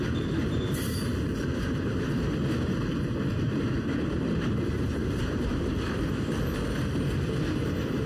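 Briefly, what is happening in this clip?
Ringling Bros. circus train's loaded flatcars rolling past close by.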